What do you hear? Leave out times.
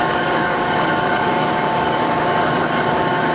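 Ohmiya OC-16A centerless grinder running steadily.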